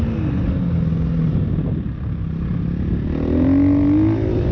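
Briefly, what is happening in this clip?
KTM 350 EXC-F's single-cylinder four-stroke engine under way, its revs climbing and dropping again and again with the throttle.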